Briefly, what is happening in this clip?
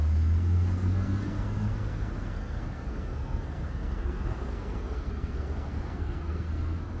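City street traffic.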